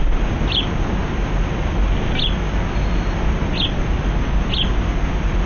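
House sparrows giving short single chirps, four in all, spaced about one to one and a half seconds apart, over a steady low background rumble.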